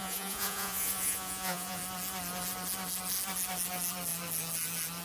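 Handheld rotary tool with a sanding drum running at speed and grinding against the metal sword hilt: a steady high motor whine over a gritty scratching hiss, dipping slightly in pitch about one and a half seconds in.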